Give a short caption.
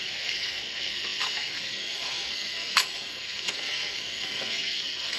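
A steady hiss with a few sharp metallic clicks from parts and tools being handled in a truck's engine bay.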